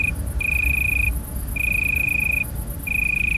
Solesmeser Str., Bad Berka, Deutschland - Suburban Germany: Crickets of Summer Nights 2022-No.3
Documenting acoustic phenomena of summer nights in Germany in the year 2022.
*Binaural. Headphones recommended for spatial immersion.